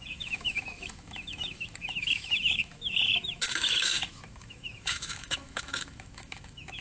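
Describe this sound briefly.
A flock of newborn chicken chicks peeping continuously, many short high chirps overlapping. A few brief louder scuffs break in.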